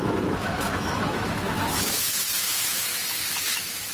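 Water on a hot flat dosa griddle hissing into steam as a wet cloth wipes it. The hiss starts suddenly about halfway through and slowly fades. This is how the griddle is cooled and cleaned before the next dosa is spread.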